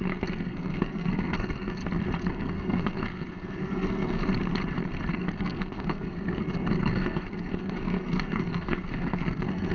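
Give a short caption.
Steady rumbling road noise of a mountain bike rolling along a dirt towpath, heard through a GoPro's microphone: tyre rumble on the packed dirt mixed with wind on the microphone.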